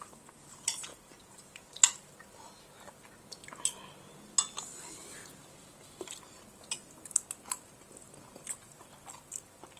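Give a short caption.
Eating sounds: chewing and mouth clicks, with irregular sharp clinks of cutlery on a plate, as rice with jengkol balado is eaten.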